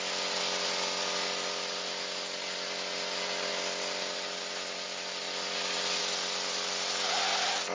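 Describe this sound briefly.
Compressed-air spray gun hissing steadily as it atomises liquid into a fine mist, with an air compressor running underneath as a steady hum.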